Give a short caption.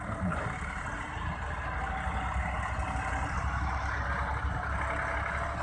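Tractor diesel engine running steadily under load with a faint steady whine.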